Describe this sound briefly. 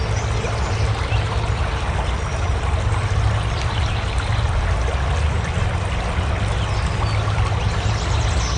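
Steady rushing ambient noise with a heavy low rumble, broken by a few brief faint high chirps.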